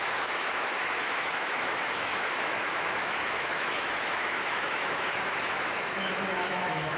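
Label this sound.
applause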